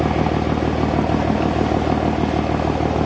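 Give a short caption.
Diesel engines of the triple-deck passenger ferry Xin Fei running steadily as it manoeuvres, a constant low drone with an even hum.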